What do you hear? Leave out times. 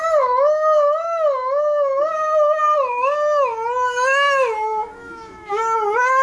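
Husky-type dog howling in long, wavering howls that rise and fall in pitch.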